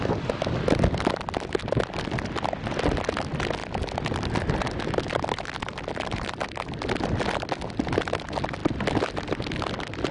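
Hurricane wind and driving rain, a loud, constant rushing noise full of crackling hits and low rumbling buffets on the microphone.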